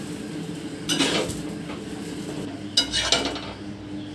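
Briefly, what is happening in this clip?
Kitchen utensils knocking and clattering against an iron dosa griddle and plate as a cooked poli is lifted off.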